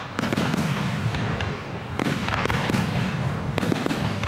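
Aerial firework shells bursting in quick volleys with sharp cracks: one flurry begins about half a second in, and a denser run of bursts starts about two seconds in.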